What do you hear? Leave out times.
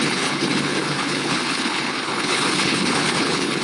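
Zubr-class air-cushion landing craft running close by: its gas turbines, lift fans and three large ducted propellers make a loud, steady rushing drone as it turns at the water's edge and pulls away from the beach.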